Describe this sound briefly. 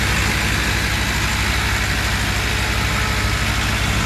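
Massey Ferguson 385 tractor's diesel engine running steadily while driving a straw chopper through its PTO.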